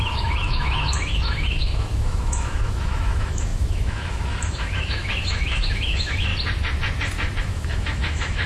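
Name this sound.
birds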